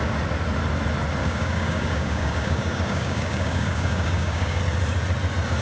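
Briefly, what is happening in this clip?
A long CSX freight train passing close by.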